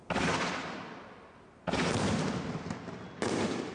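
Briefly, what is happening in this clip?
Aerial fireworks bursting overhead.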